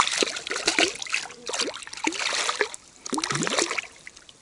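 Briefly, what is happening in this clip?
Hooked crucian carp thrashing and splashing at the water surface in several bursts, the longest first, as it is drawn in and grabbed by hand.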